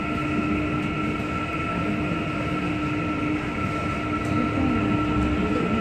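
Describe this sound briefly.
Busan Metro Line 1 subway train running through the tunnel, heard from inside the car.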